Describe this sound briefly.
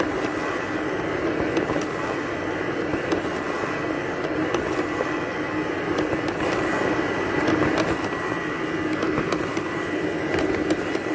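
Robot vacuum cleaner running: a steady motor hum with a thin high whine, and occasional light clicks and knocks.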